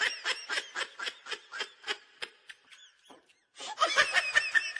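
High-pitched laughter in quick ha-ha pulses, about four a second, breaking off for about half a second past the middle before a second burst near the end.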